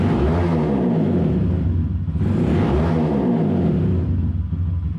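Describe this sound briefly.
Modified Rusi Classic 250's single-cylinder four-stroke engine (ported and polished, high compression, 30 mm carburettor, reground cams) revved through an aftermarket exhaust: four throttle blips that climb and fall back, with idle in between.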